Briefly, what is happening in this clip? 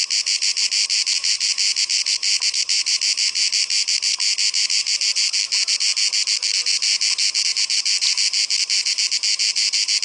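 Cicadas calling in a loud, unbroken chorus: a dense, very fast pulsing buzz that holds steady throughout.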